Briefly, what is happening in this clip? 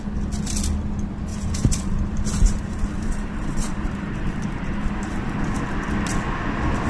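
Husky puppy biting and tugging at the stiff bristles of a shoe brush.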